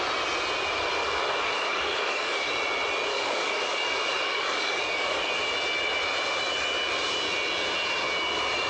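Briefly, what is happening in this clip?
Antonov An-225 Mriya's six Progress D-18T turbofan engines running at low power as the aircraft taxis. A loud, steady jet whine of several high tones over a rushing roar, the tones drifting slightly in pitch.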